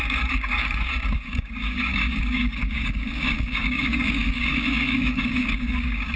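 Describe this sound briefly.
A motor vehicle engine running steadily while being ridden over rough ground, with wind buffeting the microphone.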